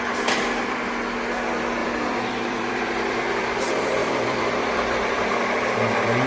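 Bench metal lathe running with its chuck spinning a brass rod: a steady motor and gear hum, with a short click about half a second in.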